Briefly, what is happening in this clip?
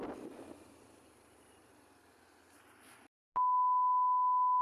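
Wind and road noise rushing past the microphone of a moving motorbike, cutting off abruptly.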